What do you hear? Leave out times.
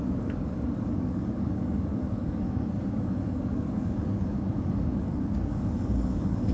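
Steady in-flight cabin noise of an Airbus A320neo heard inside the lavatory: a low, even rumble of airflow and engines with a thin high-pitched whine above it.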